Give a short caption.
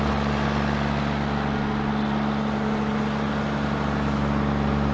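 John Deere 9520 four-wheel-drive tractor's six-cylinder diesel engine running steadily under load as the tractor pushes and packs chopped silage into a pile.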